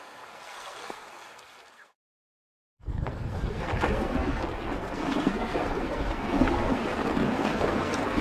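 Flowing river water with wind buffeting the microphone, rumbling low. About one and a half seconds in, a second of dead silence, after which the water and wind are louder.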